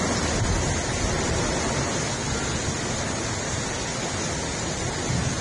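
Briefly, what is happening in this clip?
Heavy wind-driven rain pouring down steadily, a dense even hiss.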